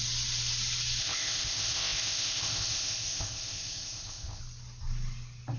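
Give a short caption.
Baking soda fizzing and foaming in hot water in a bathroom sink.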